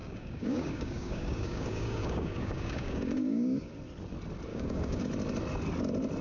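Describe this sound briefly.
KTM dirt bike engine running hard, revving up and down over and over as the rider works the throttle and gears.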